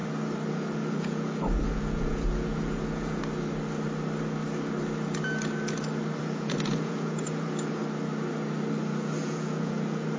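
Steady low machine hum in the background, with a few small clicks and taps of a screwdriver and small metal carburetor parts being handled, once about one and a half seconds in and a few more just past the middle.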